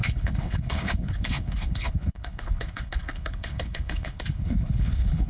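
Drywall taping knife scraping joint compound across a ceiling patch in quick, repeated strokes, over a steady low rumble.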